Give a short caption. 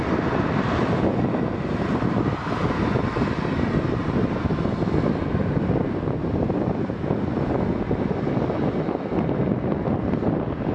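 Jet engines of an Airbus A319 airliner running steadily as the aircraft rolls past on the ground.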